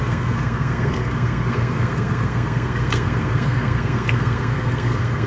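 RV air conditioner running with a steady low hum and rush of air. A few faint short clicks of eating sound over it.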